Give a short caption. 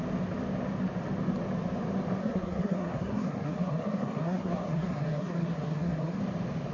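Steady low drone of a passing car ferry's engines.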